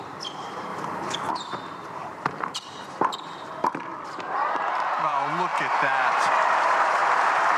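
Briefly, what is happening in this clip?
Tennis rally on a hard court.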